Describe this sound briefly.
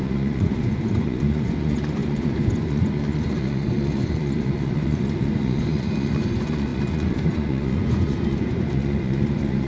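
Cabin noise of a Boeing 737 jet airliner taxiing: a steady low rumble from the jet engines at low thrust, with a faint steady high whine.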